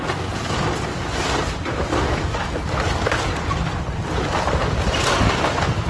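Demolition excavator running as it tears apart a wooden house, with a steady low rumble and repeated sharp cracks and crunches of splintering timber and falling debris.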